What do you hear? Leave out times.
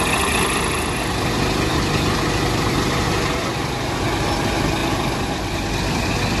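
Diesel engines of fire trucks idling steadily.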